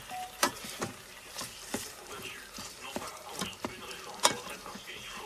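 Plastic spatula stirring diced lamb and lemongrass in a rice cooker's nonstick inner pot, knocking and scraping against the pot in irregular strokes, over a light sizzle of the meat frying.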